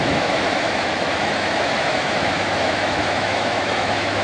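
Muddy floodwater rushing in a steady, unbroken roar along the edge of a paved walkway.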